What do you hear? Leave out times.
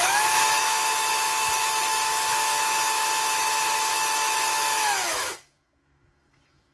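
Echo DCS-5000 56-volt brushless cordless chainsaw run with no load.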